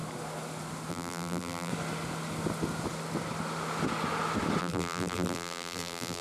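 Two MH-60S Seahawk helicopters hovering low and settling to land: rotor and turbine noise growing louder toward the end, with gusts buffeting the microphone.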